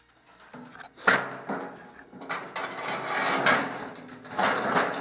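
Loud, irregular rustling and knocking, starting with a sharp knock about half a second in and going on as dense scraping and crunching.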